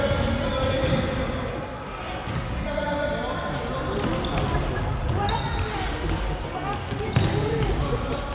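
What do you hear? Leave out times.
Youth futsal game in a large sports hall: the ball being kicked and knocking off the wooden floor, under steady shouting and calling from players and spectators.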